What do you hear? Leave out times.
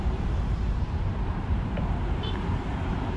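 Steady road traffic on a busy multi-lane city road, cars and motorbikes passing on wet asphalt.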